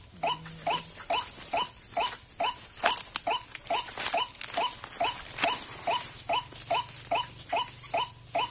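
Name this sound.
waterhen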